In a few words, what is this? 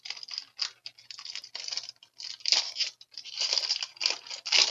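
card pack wrapper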